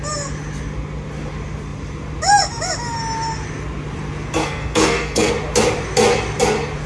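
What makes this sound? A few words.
chicken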